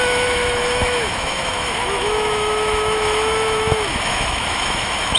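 Steady rush of air over the camera during a paraglider flight. A thin steady tone sounds for about a second, then again for about two seconds, and a wavering high tone starts near the end.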